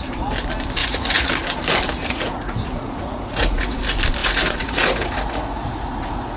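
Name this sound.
card pack wrapper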